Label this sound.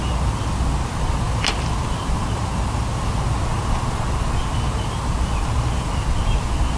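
ambience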